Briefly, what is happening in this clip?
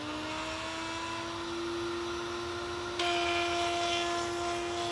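Router in a router table spinning up with a rising whine and settling to a steady high speed.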